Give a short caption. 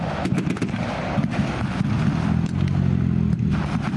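Reenactment battle gunfire: blank-firing rifles and machine guns, many scattered shots and short rattling strings of fire throughout, over a steady low rumble of military vehicle engines.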